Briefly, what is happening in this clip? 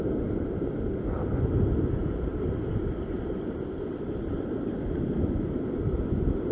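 Steady wind rumbling on the microphone over the wash of sea waves breaking against a rock ledge.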